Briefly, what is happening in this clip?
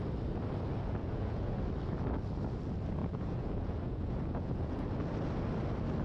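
Wind buffeting the microphone over the steady wash of small waves surging across a shallow reef edge.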